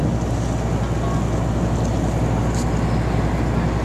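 Ship's diesel engine running steadily: a loud, even low drone with a constant hum underneath.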